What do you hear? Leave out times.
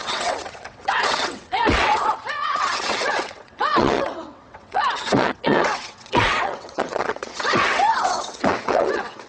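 Martial arts film fight with a staff: a rapid run of sharp hits and clacks mixed with short shouts and yells from the fighters.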